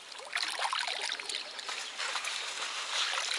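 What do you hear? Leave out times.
Water splashing and dripping as a carp is released back into the lake.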